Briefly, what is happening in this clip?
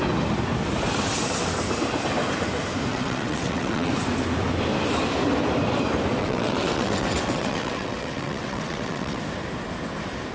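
Double-stack container well cars of a freight train rolling past at speed: a steady, loud rumble and clatter of steel wheels on rail.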